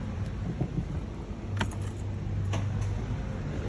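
A set of keys jangling and clicking a few times, about a second, two seconds and nearly three seconds in, over a steady low hum.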